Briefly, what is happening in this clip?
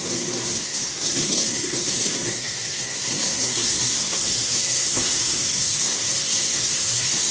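Kitchen tap running steadily, its stream pouring into and through a clear plastic protein-skimmer tube held over a stainless steel sink.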